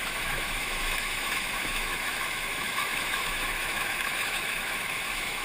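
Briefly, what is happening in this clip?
Rushing whitewater of a class IV river rapid, heard from a kayak running it: a steady hiss of churning water.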